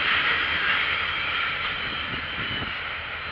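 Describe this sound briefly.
Short freight train passing close by.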